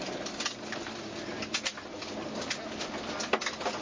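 Datsun Stanza rally car driven hard on a gravel stage, heard from inside the cabin: steady road and engine noise with frequent sharp clicks and rattles as gravel and the stripped body shake and strike.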